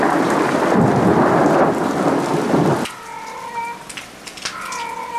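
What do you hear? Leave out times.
A weather forecast voice, thin and muffled as if played through a small speaker, announcing thunderstorms.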